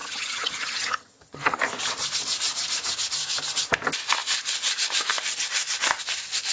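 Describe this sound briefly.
A hand-held scrubber scrubbing the dirty plastic housing shell of a cordless angle grinder in quick back-and-forth strokes. The scrubbing comes in several long bouts with short pauses between them.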